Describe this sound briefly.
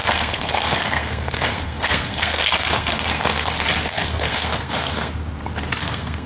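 Thin translucent protective wrapping crinkling and rustling as a compact camera is unwrapped by hand.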